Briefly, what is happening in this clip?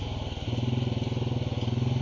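ATV engine running while riding along a trail.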